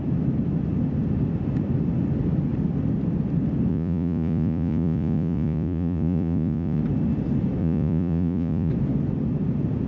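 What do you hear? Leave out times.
Steady roar inside the cabin of an Airbus A320-200 climbing after takeoff: engine and airflow noise, deep and even, with no change in level.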